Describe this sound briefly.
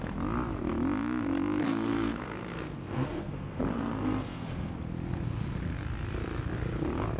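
Dirt bike engine revving hard and repeatedly, its pitch climbing and falling again and again as the rider accelerates, shifts and backs off, with wind rushing over the microphone.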